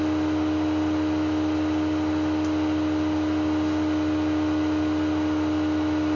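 Steady electrical hum with a clear pitched tone, unchanging throughout, with two or three very faint ticks.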